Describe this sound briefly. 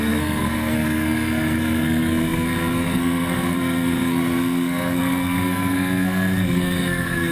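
Triumph sport bike's engine running hard on track.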